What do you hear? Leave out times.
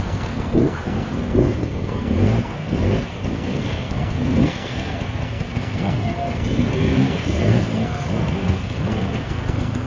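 Off-road dirt bike engines revving up and down in repeated bursts as riders work their bikes up a steep rock section, with spectators' voices and shouts throughout.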